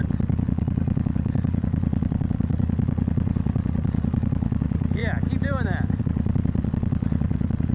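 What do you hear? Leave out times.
Side-by-side UTV engine running steadily at low revs while the vehicle works against a tree on a rock-crawling trail.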